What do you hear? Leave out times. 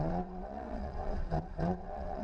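Ford Escort Mk II's 2-litre naturally aspirated Cosworth four-cylinder engine heard from inside the cabin, driven hard, its revs climbing and dropping over and over.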